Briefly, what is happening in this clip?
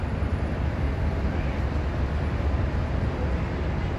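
Steady low rumble and hiss of outdoor urban background noise, with no distinct events.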